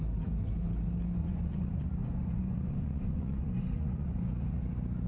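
Steady low rumble of a car heard from inside the cabin: engine hum and road noise.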